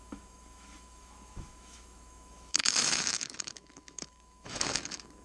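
Dry cat kibble rattling and clattering in a food dish in two bursts, a longer one about halfway through and a shorter one near the end, as the cat noses into and eats the food.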